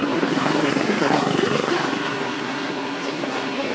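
An engine passing by, its low, rapid, even pulsing swelling to its loudest about one and a half seconds in and then fading away.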